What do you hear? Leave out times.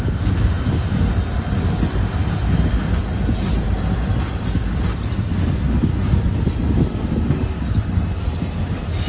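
Passenger train rolling along, heard from on board: a steady low rumble of wheels on rail with a thin high squeal held throughout.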